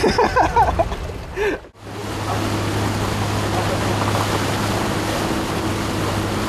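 A voice for about two seconds, then after a cut a boat's engine running with a steady low hum, over an even rush of water and wind.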